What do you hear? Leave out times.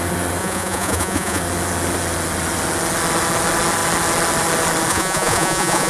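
Cheerson CX-20 quadcopter's motors and propellers buzzing, heard from the camera on board.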